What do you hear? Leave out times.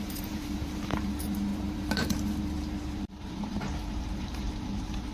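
A metal knife clinks a couple of times against a steel bowl.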